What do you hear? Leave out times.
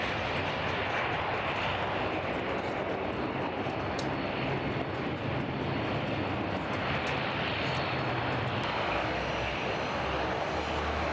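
Jet airliner engines running at high thrust.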